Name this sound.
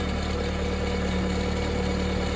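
backhoe engine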